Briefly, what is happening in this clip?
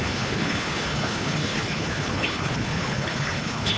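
Steady street traffic noise: a continuous low rumble of passing and idling vehicles, with a few faint ticks.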